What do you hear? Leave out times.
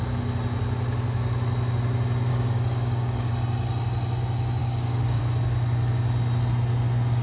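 Timberwolf TW 230VTR tracked wood chipper's engine running at a steady speed with a constant low hum.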